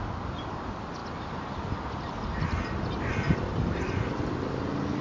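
Wind rumbling on the microphone, with a few short quack-like waterbird calls near the middle. A low steady hum rises in near the end.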